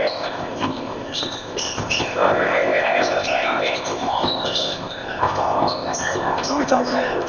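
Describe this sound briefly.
Basketball being dribbled on a hardwood gym floor, with many short, high sneaker squeaks from players moving on the court, and players and spectators calling out, all echoing in the gym.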